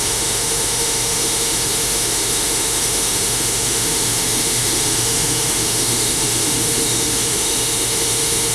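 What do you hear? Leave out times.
Homemade band sawmill running.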